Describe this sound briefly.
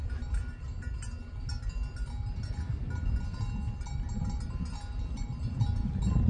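A flock of sheep on the move, a few sheep bleating now and then, with a bell on one of the animals ringing. A steady low rumble lies under it all.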